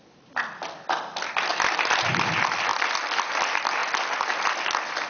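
Audience applauding: after a brief quiet, a few claps about half a second in build into a steady round of applause from many people.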